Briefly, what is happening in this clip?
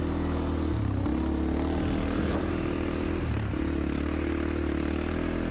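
ATV (quad bike) engine running steadily while the quad is ridden, heard from on the machine.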